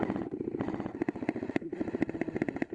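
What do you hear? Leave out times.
Airsoft electric rifle firing long full-auto bursts: a fast, even buzzing rattle of the gearbox cycling, broken by short pauses.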